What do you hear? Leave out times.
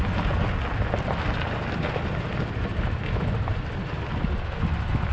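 Truck tyres rolling over a dirt and gravel road, with a steady low rumble and wind buffeting a camera mounted low beside the front wheel.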